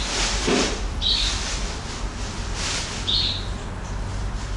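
Handling sounds of rubber bands being worked on a plastic Rainbow Loom hook: faint rustling and one sharp tap less than a second in, with three short high squeaks spaced a second or two apart, over a steady low hum.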